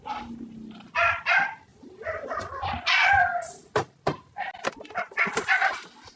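A puppy whining and yipping in short, high-pitched calls, one falling in pitch, with a few sharp knocks from a plastic storage drawer being handled.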